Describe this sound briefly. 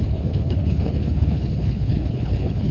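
A 4x4 truck's engine running as it crawls along a rough dirt trail, with a few sharp knocks from the truck over the bumps.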